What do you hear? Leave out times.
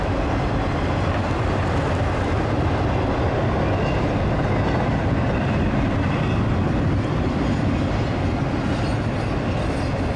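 Intermodal freight train cars, carrying piggyback trailers and double-stacked containers, rolling steadily across a railroad overpass: a continuous, even train noise of wheels on rail.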